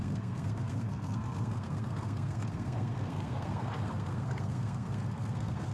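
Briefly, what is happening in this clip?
1969 Dodge Charger's V8 engine idling steadily, a low, even exhaust rumble with no revving.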